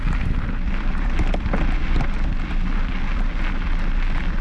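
Wind buffeting the microphone of a handlebar-mounted camera on a moving mountain bike, with steady tyre noise on the trail and frequent small clicks and rattles.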